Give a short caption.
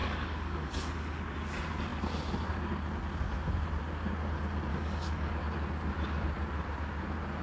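Steady low outdoor background rumble, with a few faint, short clicks and ticks scattered through it.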